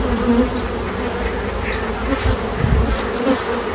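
Honeybees buzzing over an open hive, a steady hum that wavers slightly in pitch.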